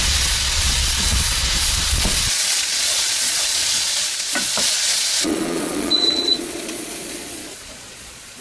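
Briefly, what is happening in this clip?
Diced zucchini frying in olive oil in a pan, sizzling and stirred with a wooden spoon. The sizzle jumps abruptly in loudness a few times.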